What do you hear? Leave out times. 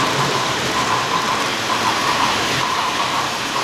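A model train of blue sleeper coaches running on its track, a steady whirring, rolling hiss of the motor and wheels with a rapid, irregular clicking over it.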